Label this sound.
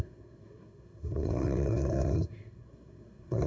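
dog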